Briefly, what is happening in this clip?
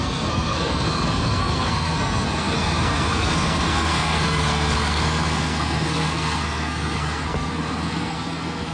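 Kubota M6040SU tractor's diesel engine running steadily under load as it pulls a disc plow through a muddy paddy field.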